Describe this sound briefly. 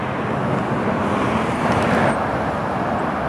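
Steady road traffic: cars driving past on a multi-lane road.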